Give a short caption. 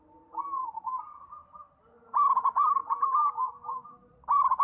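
Zebra dove (perkutut) cooing.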